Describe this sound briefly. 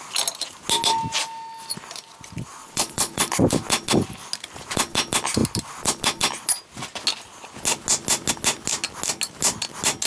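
Hand hammer striking a straight hot-cut chisel into a glowing square steel bar on the anvil, splitting the bar.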